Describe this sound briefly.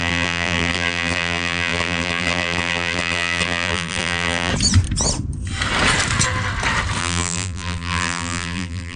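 RC rock crawler driving up rock, with its electric drivetrain whirring under load and its tyres scraping and clicking on the stone.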